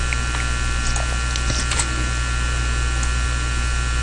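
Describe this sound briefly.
Steady electrical mains hum with a stack of overtones on the recording.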